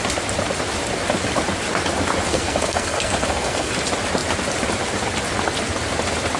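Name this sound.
rain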